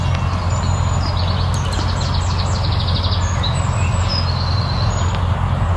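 Small birds singing, faint: quick high trilling phrases and short chirps over a steady low hum. A short pitched call sounds at the very start and another a little before the end.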